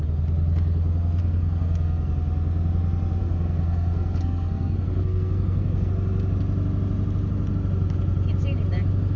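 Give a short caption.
Steady low drone of a pickup truck's engine and tyres on the road, heard from inside the cab while driving.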